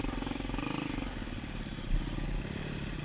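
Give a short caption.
Dirt bike engine under load on a rough trail, the throttle repeatedly opened and closed so the revs rise and fall.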